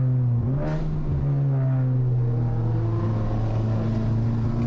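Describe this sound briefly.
Honda Civic Type R FK8's turbocharged four-cylinder engine, heard from inside the cabin while driving.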